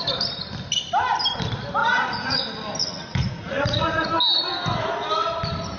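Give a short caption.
Basketball game in a large sports hall: the ball bouncing on the court amid indistinct calling and chatter from players and onlookers, all echoing in the hall.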